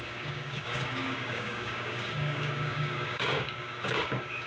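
Two sharp knocks about two-thirds of a second apart, roughly three and a half seconds in, over a low, faint hum in the room.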